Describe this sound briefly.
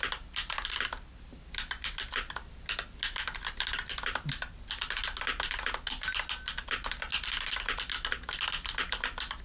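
Typing on a Glorious GMMK Pro mechanical keyboard with lubed Glorious Panda tactile switches: a steady stream of keystroke clacks, with a few short pauses.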